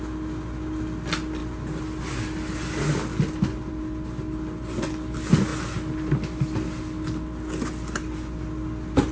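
A large cardboard box being handled and opened: the lid slid off with a scraping rustle, with scattered knocks and taps of the cardboard against the metal tabletop, over a steady hum.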